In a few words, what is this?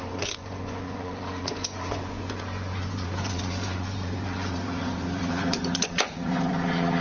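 engine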